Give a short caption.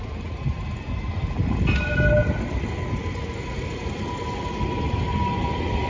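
Blue street tram running past on the track beside the road, over a steady low rumble.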